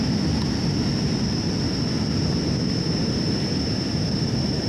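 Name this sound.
ambient noise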